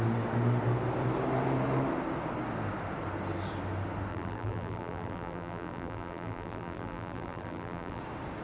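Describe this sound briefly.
Diesel freight locomotive working.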